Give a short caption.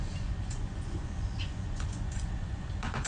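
Typing on a MacBook laptop keyboard: irregular bursts of several quick key clicks.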